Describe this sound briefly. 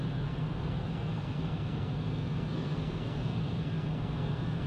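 Steady rush of air in a glider's cockpit on aerotow, with a low steady drone underneath and no change throughout.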